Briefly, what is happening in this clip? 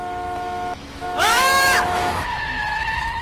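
A vehicle horn blaring steadily.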